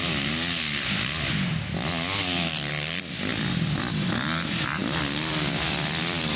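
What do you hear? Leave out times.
Motocross dirt bike engine being ridden hard, its revs rising and falling over and over as the throttle is worked around the track.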